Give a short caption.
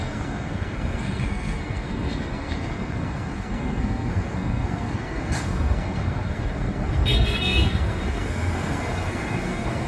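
Downtown street traffic.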